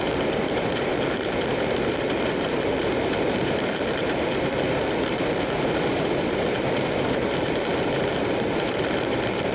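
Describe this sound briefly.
Buell 1125R motorcycle riding at steady speed.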